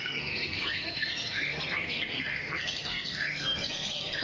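Several white-rumped shamas (murai batu) singing at once: a dense, unbroken mix of overlapping whistles, trills and chattering calls.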